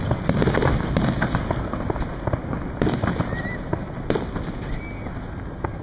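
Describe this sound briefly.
Fireworks going off.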